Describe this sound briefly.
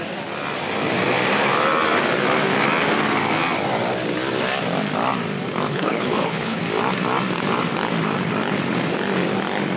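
Off-road enduro dirt-bike engines revving, their pitch rising and falling again and again as the throttle is opened and closed.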